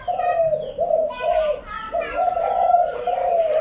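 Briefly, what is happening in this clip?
Several caged birds calling at once: a low, wavering call repeated in short notes through the whole stretch, with higher chirps and tweets over it.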